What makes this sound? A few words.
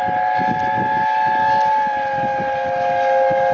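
steam locomotive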